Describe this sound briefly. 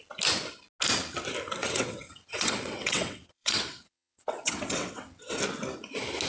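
Close-up chewing of a handful of steamed rice and sausage.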